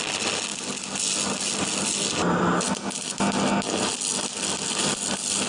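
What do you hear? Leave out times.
Stick arc welding on DC crackling and hissing as tack welds are laid on a preheated cast iron exhaust manifold.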